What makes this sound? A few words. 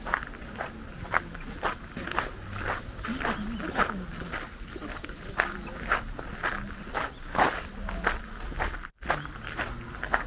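footsteps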